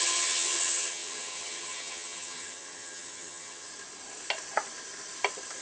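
Chopped onions and jalapeños dropped into hot olive oil in an Instant Pot's stainless inner pot, sizzling loudly at once and dying down over a few seconds to a gentler sizzle. Toward the end a few sharp clicks as a wooden spoon knocks the last pieces out of a glass bowl.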